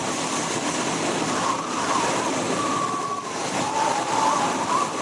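Strong wind blowing steadily, a rushing gust with a faint wavering whistle.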